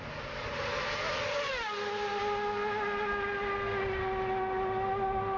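Road-racing motorcycle passing at full throttle: its engine note climbs, then drops sharply about one and a half seconds in as it goes by, and a loud, steady high engine note holds after it.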